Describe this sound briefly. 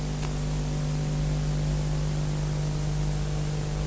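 Steady electrical hum and hiss from an old film transfer's blank soundtrack.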